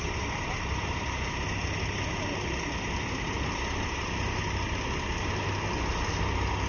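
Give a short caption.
Steady drone of a small boat's engine running, mixed with wind and water noise.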